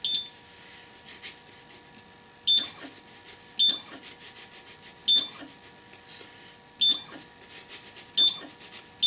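Anycubic Photon resin printer's touchscreen beeping at each tap, about eight short high beeps at irregular intervals, as the build plate is lowered step by step in 0.1 mm increments. Some beeps are followed by a brief faint buzz of the Z-axis motor moving.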